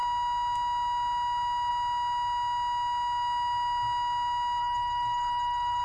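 Steady test tone from a Grundig Trento valve radio's loudspeaker: the radio is receiving a signal generator's modulated signal while its antenna coil on the ferrite rod is peaked during alignment.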